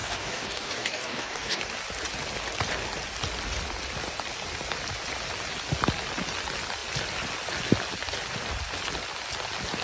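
Rain falling steadily in woodland, with scattered sharp drop ticks and a couple of louder knocks about six and eight seconds in.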